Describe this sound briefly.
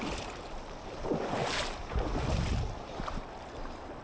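Wind buffeting the microphone over the rush of river water.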